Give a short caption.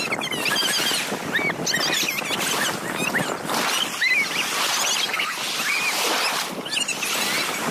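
Sea water splashing and washing in repeated surges around swimmers in shallow, choppy surf, with short high-pitched cries over it.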